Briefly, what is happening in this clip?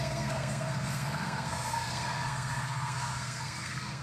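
Union Pacific diesel-electric locomotive working as the rear distributed-power unit of a grain train, its engine running under power as it passes and draws away. The deep engine hum slowly fades.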